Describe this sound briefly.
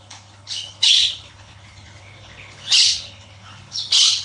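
Javan myna calling.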